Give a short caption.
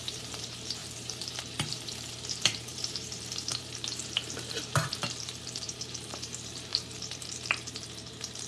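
Butter and groundnut oil sizzling and crackling in a stainless steel pot, stirred with a metal spoon that clicks against the pot now and then.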